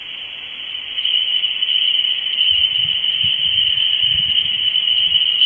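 Steady high-pitched insect trill that grows louder about half a second in, with faint low thuds from about two and a half seconds in.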